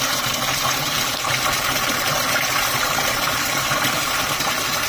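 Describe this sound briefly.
Steady rush of water pouring from a natural spring.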